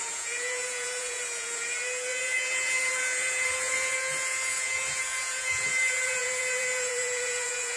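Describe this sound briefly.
A few knocks.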